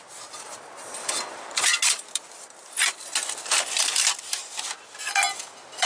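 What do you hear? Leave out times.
Thin titanium panels of a Firebox folding camp stove clicking, scraping and clinking as the hinged stove is opened into a box and folded flat by hand.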